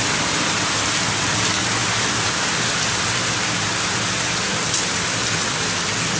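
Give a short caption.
Rain falling steadily during a thunderstorm, an even hiss of rain on surfaces with no thunder clap.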